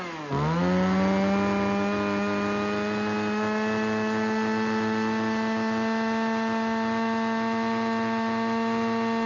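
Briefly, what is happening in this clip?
Shindaiwa E300 32cc two-stroke chainsaw starting up.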